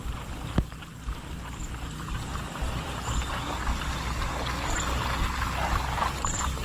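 Steady swishing and trickling of water, with a single sharp click just under half a second in and a faint short high chirp repeating about every second and a half.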